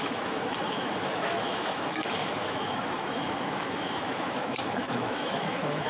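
Steady high-pitched insect drone in the background, with a few sharp clicks and short high chirps scattered through it, the loudest clicks about two and four and a half seconds in.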